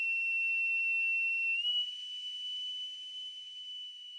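Boatswain's call (bosun's pipe) sounding one long, clear high note that steps up slightly in pitch about one and a half seconds in, then grows weaker and dies away at the end.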